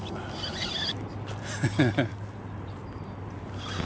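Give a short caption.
A spinning reel is cranked in two short spells while a hooked shad is fought, over a steady low hum.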